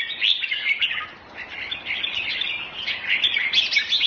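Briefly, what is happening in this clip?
Red-whiskered bulbul (jambul) singing, a fast, almost unbroken run of loud chirpy, warbling phrases with a couple of brief pauses.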